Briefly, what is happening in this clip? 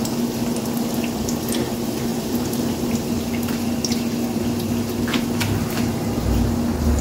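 Fish balls and kikiam frying in oil in a wok: scattered crackles and pops over a steady low hum.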